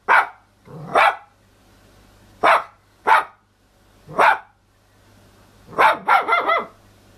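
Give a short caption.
Toy poodle barking.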